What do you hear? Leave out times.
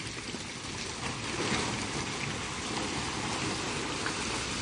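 A dip-net load of freshly caught sardines being emptied into a boat's fish hold.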